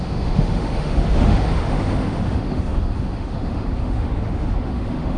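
Busy city street ambience: a steady low rumble of passing traffic, with a few faint clicks near the start.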